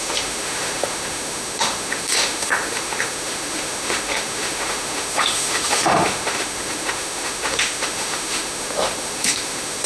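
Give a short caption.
Close-miked chewing and biting of a Nutella-and-strawberry pizza slice: many soft, wet clicks and smacks of mouth and lips.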